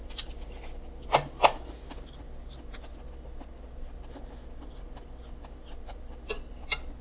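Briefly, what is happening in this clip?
Close-miked eating sounds: a person chewing with wet mouth clicks and smacks.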